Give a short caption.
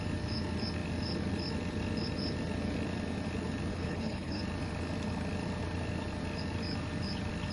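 A steady engine-like hum, with insects chirping over it in runs of short, regular high chirps that stop and start again.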